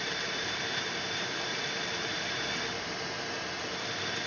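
Machine spindle running steadily while a small drill bit is fed gently into a broken-off M4 zinc-plated screw in an aluminium router base, drilling through it: an even hum with a higher whine, nearly breaking through.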